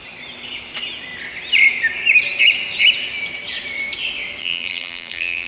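Birds chirping: a run of quick, arching chirps, several overlapping, loudest about two to three seconds in.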